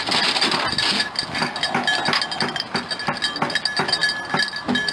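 Small bells on beagles' hunting collars jingling and clinking as the dogs move and the collars are handled, over a run of light knocks.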